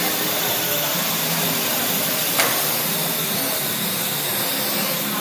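Parrot AR.Drone quadricopters' electric motors and four propellers whirring steadily in flight, a hiss with a thin high whine over it. A single sharp click about halfway through.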